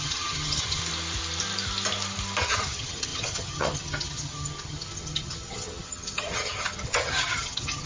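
Ginkgo nuts sizzling steadily in shallow oil in a frying pan as a wire-mesh skimmer scoops them out, with half a dozen sharp clicks and knocks along the way.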